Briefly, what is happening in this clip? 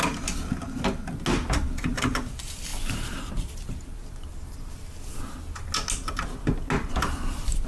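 Keys being pressed one at a time on a TRS-80 Model 4 keyboard, some of the switches bare of their keycaps: irregular, separate clicks with pauses between them.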